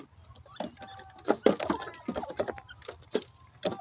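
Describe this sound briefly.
Grey francolin giving a scattering of short calls, some held level and some bending, mixed with quick sharp clicks.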